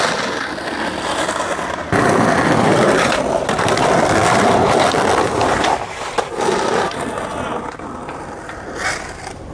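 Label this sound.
skateboard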